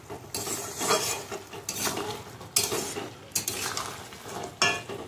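Metal spatula scraping and knocking against a metal kadai as fried goja are stirred through sugar syrup that is thickening and drying onto them. It gives irregular scrapes with a few sharp clinks.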